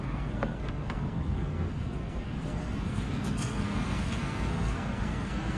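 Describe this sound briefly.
Steady low rumble of road traffic, with a few faint metallic clicks of a tool on the motorcycle's clutch cover as it is worked loose.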